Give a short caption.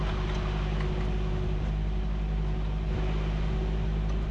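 Engine of a 10.25-inch gauge miniature railway locomotive running steadily, a constant low hum.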